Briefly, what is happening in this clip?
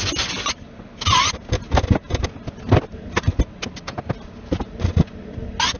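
Cordless drill driving a screw through a flexible shaft extension.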